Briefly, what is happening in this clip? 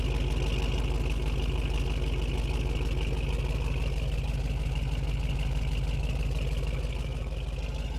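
Dodge Durango engine idling through a Magnaflow aftermarket exhaust.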